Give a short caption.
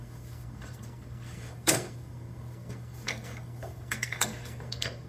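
Metal parts handled on a workbench: a gear puller being worked loose on a CVT variator pulley shaft.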